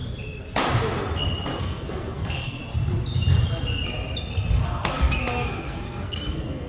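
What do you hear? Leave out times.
Badminton doubles rally on a wooden indoor court: several sharp racket strikes on the shuttlecock among footfalls and many short high-pitched shoe squeaks, echoing in a large hall.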